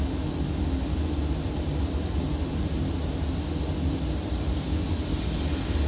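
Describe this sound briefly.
Paint spray gun spraying basecoat onto a car panel.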